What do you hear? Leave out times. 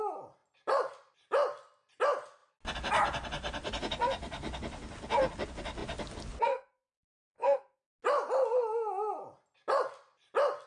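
Dogs barking loudly and aggressively, bark after bark in quick runs. This is a string of separate recordings cut together, and some of them carry a steady hum or hiss under the barks that starts and stops abruptly.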